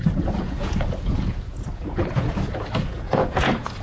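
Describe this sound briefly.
Low rumble of a small boat at sea, with a few sharp knocks and clatters on the deck as a small tuna is handled and laid down.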